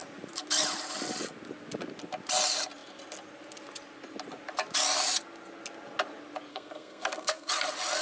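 Cordless drill-driver backing out the screws of a Husqvarna 145BT blower's recoil starter housing: four short runs of the motor, each under a second, with light clicks of the bit and screws in between.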